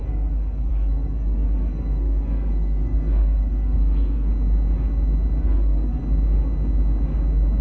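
Steady low hum and hiss of an old 1970 archival recording, with no voice. Faint soft pulses recur a little more than once a second.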